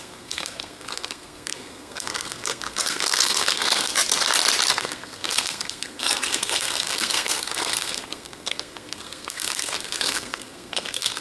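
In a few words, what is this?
foil packet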